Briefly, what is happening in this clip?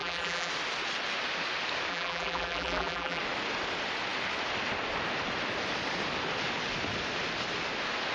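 Ocean surf breaking on the shore, a steady, unbroken wash of noise.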